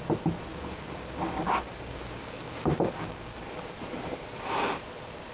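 Wooden-framed sand-casting mould halves handled and set down on a wooden workbench: two sharp double knocks a few seconds apart, then a brief scrape of a knife in the casting sand about four and a half seconds in.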